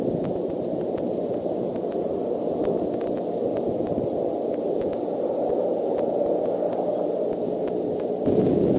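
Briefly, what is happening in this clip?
Steady, dull hiss of background noise, with no calls or distinct events.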